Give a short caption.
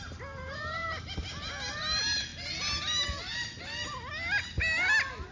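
A flock of laughing gulls calling.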